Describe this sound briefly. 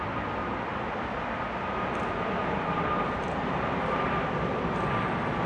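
Boeing 747 jet engines running, a loud steady rushing noise with a high whine held through most of it.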